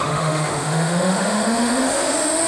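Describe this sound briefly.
Two drag cars launching from the line, one of them a turbocharged VR6 Volkswagen Jetta. The engines hold revs.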